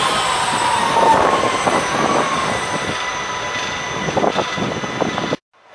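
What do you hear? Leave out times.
Vienna U-Bahn train passing on an elevated viaduct: the electric motors' whine falls in pitch, with a couple of clanks from the wheels.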